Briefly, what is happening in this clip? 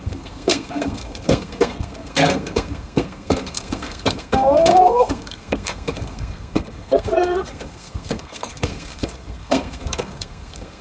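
Hens clucking and calling while feeding at a galvanized metal treadle feeder, with many sharp clicks of beaks pecking at the feed tray.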